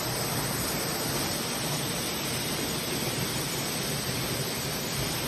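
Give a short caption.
Waterfall with water falling and rushing in a steady, unbroken roar.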